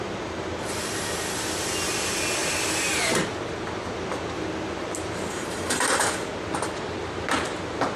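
Handheld power drill driving a screw into the overhead top track: the motor runs for about two and a half seconds, then its whine drops and it stops. Later come several sharp knocks and clanks as the step ladder is moved and climbed.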